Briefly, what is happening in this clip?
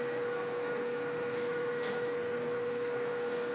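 A steady electrical hum at one fixed pitch, with a few fainter higher tones, over an even hiss.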